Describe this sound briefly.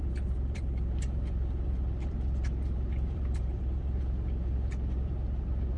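Truck engine idling steadily, heard from inside the cab as a constant low rumble. Occasional light clicks and taps of a spoon and a steel lunch tin being eaten from come through over it.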